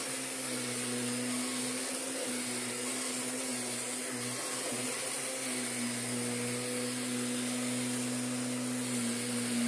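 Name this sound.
vacuum cleaner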